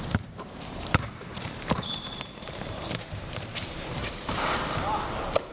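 Basketball bouncing on an indoor gym floor: a handful of irregular bounces from dribbling, the sharpest about half a second in, over the background noise of players in the hall.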